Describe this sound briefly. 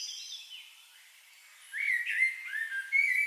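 Birdsong.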